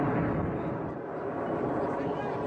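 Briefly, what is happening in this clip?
Jet noise from a four-jet military formation flying overhead, a steady sound that swells and eases, mixed with crowd voices throughout.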